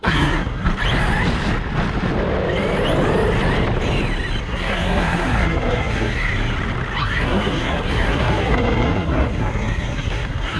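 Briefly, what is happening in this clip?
Traxxas Sledge RC monster truck running over dry grass, heard from a camera mounted on the truck. Its brushless motor and drivetrain whine rises and falls with the throttle over steady tyre and grass noise.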